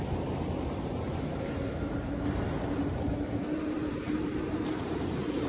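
Wind rushing over the microphone of a fat-tire electric bike riding at about 16 mph on sand, steady throughout, with a faint steady hum from the Bafang motor.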